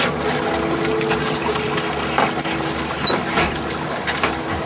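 Small fishing boat on the water: water lapping and trickling, a steady hum, and a few sharp knocks about halfway through.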